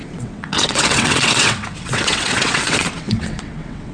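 A tarot deck being shuffled by hand: a dense burst of card noise lasting about a second, followed by about a second of softer card handling and a few light clicks.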